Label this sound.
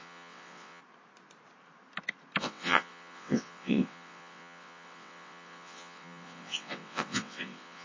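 computer keyboard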